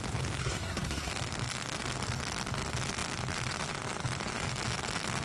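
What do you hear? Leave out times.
A long string of firecrackers going off in a continuous rapid crackle of pops, over a steady low rumble.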